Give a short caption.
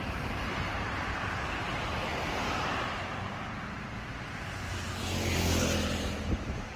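Mini excavator's diesel engine running steadily while its hydraulic boom lowers the bucket to the ground, mixed with road traffic.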